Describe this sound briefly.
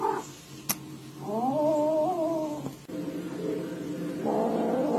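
Kitten making several wavering, drawn-out cries.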